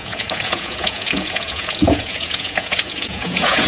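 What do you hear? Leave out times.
Hot oil sizzling in a kadhai.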